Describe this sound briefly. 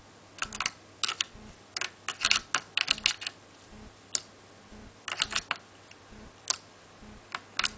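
Java sparrow's beak tapping and clicking against a clear plastic water dish.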